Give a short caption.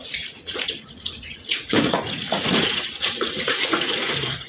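Water running from a kitchen tap into a plastic basin of mushrooms while hands swish and rinse them, with continual splashing and a few sharp knocks.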